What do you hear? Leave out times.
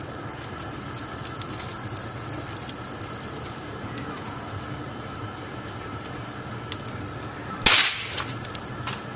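Wood fire burning in a fireplace.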